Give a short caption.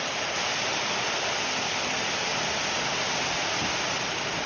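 Steady rushing of a small river's water spilling over a low weir and flowing on.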